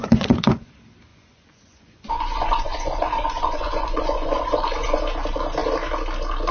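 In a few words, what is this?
pouring water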